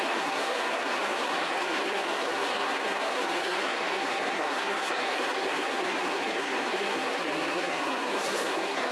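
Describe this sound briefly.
Big diesel engine of a green farm machine running steadily: a dense, even mechanical drone.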